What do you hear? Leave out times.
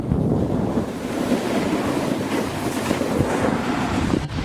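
Steady wind rush on the microphone, mixed with the hiss of a board sliding over packed snow.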